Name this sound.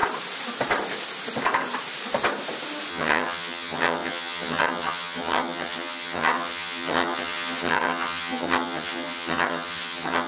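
trip hammer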